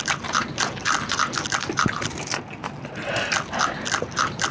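Close-miked eating of biryani and raw green chillies: a quick, steady run of crunchy bites and chews, about four a second.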